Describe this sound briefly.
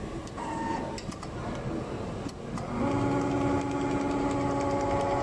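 Richpeace automatic template sewing machine: a few clicks and a short tone.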